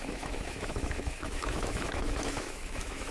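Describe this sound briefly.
Mountain bike rattling over rocks on a fast descent: a dense clatter of irregular knocks and clicks from the bike, with a steady low wind rumble on the microphone.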